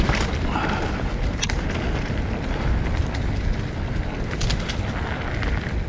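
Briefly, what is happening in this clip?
Wind rushing and buffeting over a GoPro's microphone.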